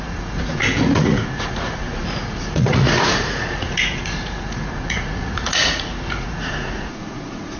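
A handful of separate knocks and clicks of small objects being handled, the loudest about two and a half seconds in and a sharp click about five and a half seconds in.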